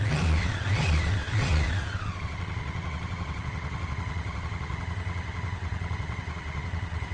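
Honda Africa Twin's 998 cc parallel-twin engine running in neutral: the throttle is blipped three times in quick succession near the start, then it settles to a steady idle. It is being run to purge air from its freshly refilled cooling system.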